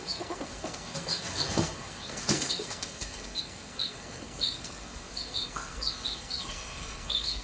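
Small birds chirping in short high notes, about two a second, with a couple of brief rustling bursts between one and three seconds in.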